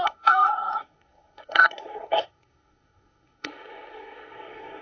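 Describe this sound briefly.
Baofeng handheld radio sending DTMF keypad tones: eight short two-tone beeps in quick succession, the digits one through eight.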